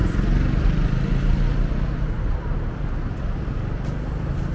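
City street traffic: a motor vehicle's low engine and road noise, slowly fading.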